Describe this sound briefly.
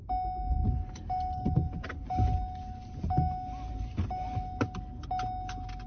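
Inside a car.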